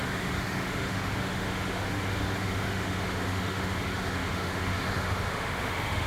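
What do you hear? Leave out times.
Mercedes-AMG C43's 3.0-litre twin-turbo V6 idling with a steady low hum.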